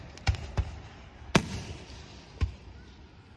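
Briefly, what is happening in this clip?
Aerial firework shells bursting.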